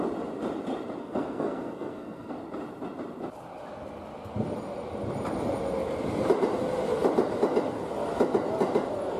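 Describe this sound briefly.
Keikyu electric commuter train running.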